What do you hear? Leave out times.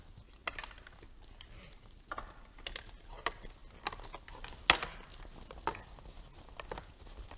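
Red deer moving and feeding at a hay pile in snow: faint, irregular clicks, crackles and crunches.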